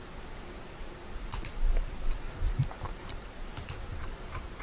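A few faint, scattered computer keyboard clicks over a low background hiss.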